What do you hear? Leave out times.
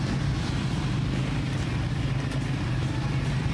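ATV (quad bike) engine running steadily while the machine is ridden.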